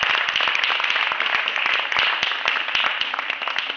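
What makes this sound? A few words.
applause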